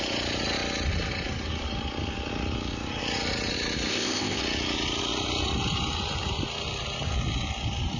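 Backpack brush cutter's small engine running, spinning a metal cutting blade, its sound swelling and easing a little.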